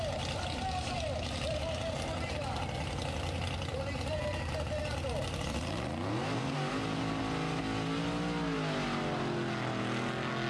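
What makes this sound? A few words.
race car engine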